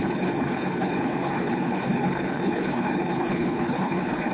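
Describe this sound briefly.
John Deere 6620 combine running steadily, heard from inside the cab: an even engine and machinery hum with several steady tones.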